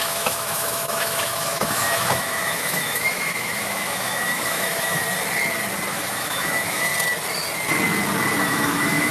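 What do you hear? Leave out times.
Shark Rotator upright vacuum cleaner running steadily over carpet.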